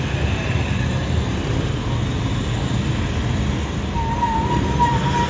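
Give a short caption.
Road traffic passing a stopped truck.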